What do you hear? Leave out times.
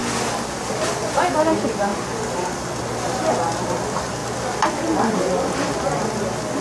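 Strips of deodeok root sizzling as they fry in a nonstick frying pan.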